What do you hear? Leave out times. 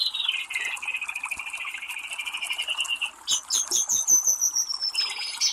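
Several birds calling over a steady rush of flowing creek water: fast chattering runs of repeated notes and trills.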